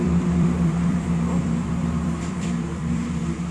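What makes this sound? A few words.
motor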